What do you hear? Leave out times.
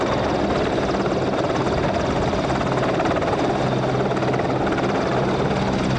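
Royal Navy AgustaWestland Merlin helicopter, with three turboshaft engines, hovering low and touching down.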